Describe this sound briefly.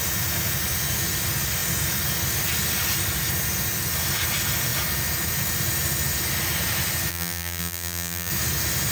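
Gravity-feed airbrush spraying 2K clear coat onto a plastic model car body: a steady air hiss over a continuous low machine drone.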